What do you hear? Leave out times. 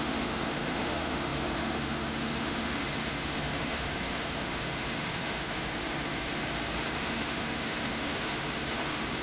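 Gas engine of a Woodland Mills HM130 Max band sawmill running at high throttle while the mill saws a log.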